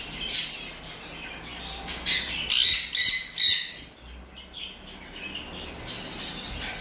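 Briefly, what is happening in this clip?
Amazon parrot giving a string of short squawks and calls in bunches, with brief pauses between them.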